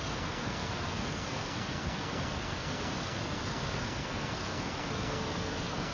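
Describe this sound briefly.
Rushing creek water running steadily in a close, even hiss.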